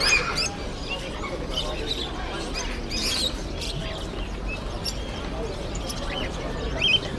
Largo Amor de Perdição, Porto, Portugal - Bird market on Sundays
22 March 2015, 12:15